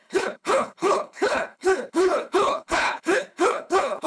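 A man's voice performing a character: a rapid, even string of short vocal bursts, about three a second, each rising and then falling in pitch.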